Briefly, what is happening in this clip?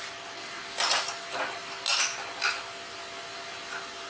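MIG welder arc crackling in a series of short welds and tacks, stopping and starting, over the steady hum of the welding machine.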